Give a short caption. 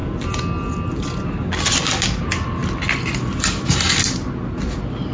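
Dry, papery onion skin crackling and rustling as it is peeled off a white onion by hand.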